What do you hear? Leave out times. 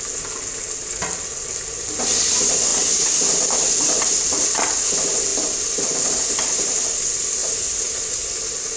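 Onion, tomato and spice masala frying in oil in a kadai.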